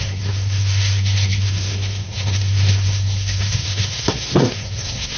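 A perforated plastic bag of flower bulbs crinkles and rustles as it is handled. About three-quarters of the way through come a few sharp knocks as bulbs tip out onto a plastic table.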